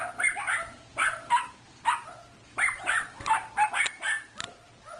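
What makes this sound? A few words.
dog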